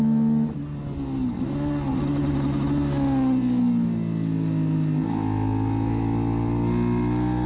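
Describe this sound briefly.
Suzuki SV650 race bike's V-twin engine running hard under throttle.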